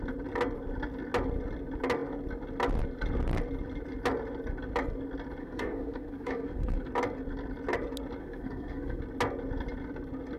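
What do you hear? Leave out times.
Bicycle ride noise carried through an action camera's waterproof case mounted on the bike: a steady rolling hum with frequent irregular clacks and bumps as the bike jolts over the pavement.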